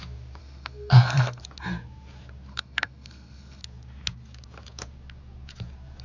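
A short breathy laugh about a second in, then light, irregular clicks and taps scattered through the rest.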